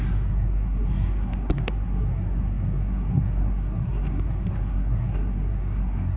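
Steady low mechanical hum, constant in pitch, with a sharp click a little under two seconds in and a couple of fainter ticks after it.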